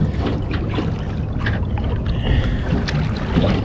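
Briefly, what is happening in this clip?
Water sloshing and splashing against the side of a boat where a bluefin tuna is held in the water by hand to revive it before release, over a steady low rumble.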